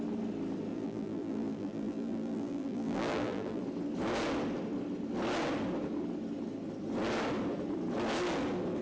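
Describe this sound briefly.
Kawasaki ZX-10R's inline-four engine running loud through an SC Project titanium full exhaust system: it idles steadily.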